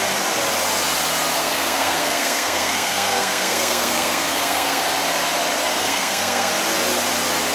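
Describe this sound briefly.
Electric sander running steadily as it sands an old solid-wood parquet floor, a loud continuous grinding whir.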